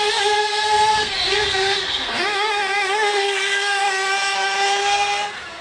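Small nitro glow engine of a radio-controlled buggy running flat out with a steady high-pitched whine. The pitch dips briefly about two seconds in as the throttle is lifted and climbs back. It falls away again just before the end.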